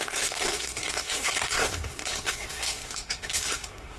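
Foil trading-card pack wrapper crinkling as it is torn open and handled. The crackle is dense at first and thins out after about two seconds, with a single tap near the end.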